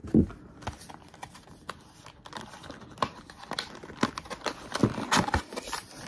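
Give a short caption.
Plastic wrapping on a trading-card hobby box crinkling and tearing as it is opened by hand. A quiet start with a couple of sharp clicks.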